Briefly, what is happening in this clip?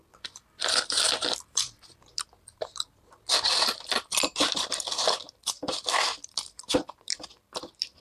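Close-miked crunching and chewing of a brittle, dry food in irregular bursts.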